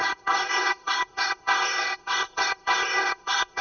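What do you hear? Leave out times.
Duck quacking: a quick, loud series of about a dozen short quacks, some in close pairs.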